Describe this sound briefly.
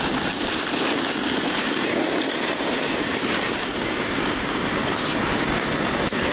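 Wind buffeting a body-worn camera's microphone, mixed with the crunch and scuff of snowshoes stepping down a snowy slope.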